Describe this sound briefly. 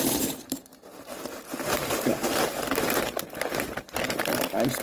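Corn flakes poured from a plastic cereal bag liner into a bowl: the bag crinkling and the dry flakes rattling and rustling in several bursts, with brief pauses between them.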